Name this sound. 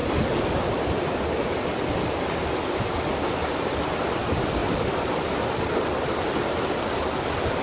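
creek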